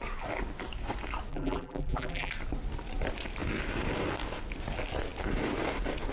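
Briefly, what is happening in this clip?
Frozen shaved ice crunching as it is bitten and chewed.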